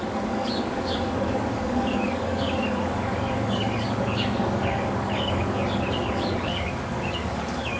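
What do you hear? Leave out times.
Birds chirping.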